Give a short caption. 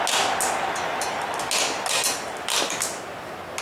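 Glass marbles clicking and clattering against one another and the plastic bowl and track as they drop onto a toy football pitch and roll.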